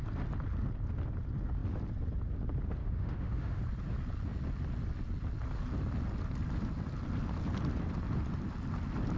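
Heavy wind buffeting on a camera mounted low by a mountain bike's rear wheel, with the wide knobby tyres crunching over a gravel road and small stones clicking. It cuts in abruptly just after the start and stays loud and steady.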